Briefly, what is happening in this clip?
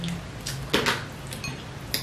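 Wet mouth sounds of eating sauced boiled shrimp: chewing, sucking and lip smacks.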